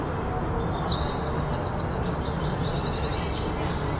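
Small birds chirping and trilling, with quick high notes and rapid rattling runs, over a steady low background hiss.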